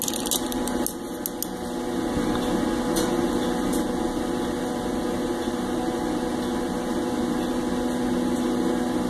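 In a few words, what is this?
hum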